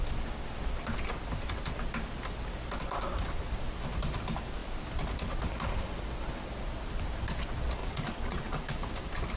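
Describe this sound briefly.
Typing on a computer keyboard: irregular key clicks in short runs with brief pauses between them.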